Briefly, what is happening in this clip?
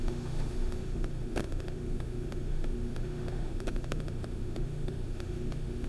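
Steady electrical hum and static hiss from the recording setup.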